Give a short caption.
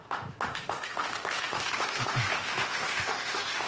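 Congregation applauding.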